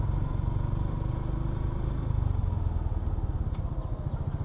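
Suzuki Gixxer motorcycle's single-cylinder engine running steadily at low road speed, ridden slowly, with a steady low rumble.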